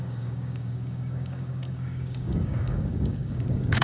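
A steady low hum that grows a little louder about two and a half seconds in, with a few faint ticks and one sharp click near the end.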